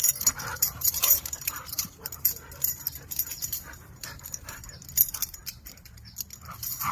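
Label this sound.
dog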